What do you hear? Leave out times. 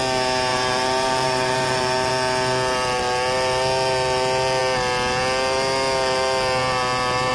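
Two-stroke chainsaw running at full throttle, ripping lengthwise through a mahogany log in a freehand milling cut. The engine note is steady, and its pitch sags briefly a few times as the chain is loaded in the cut.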